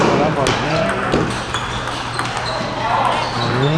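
Sharp clicks of table tennis balls striking paddles and tables, a few scattered knocks with the loudest about two-thirds of a second in, over background chatter of voices.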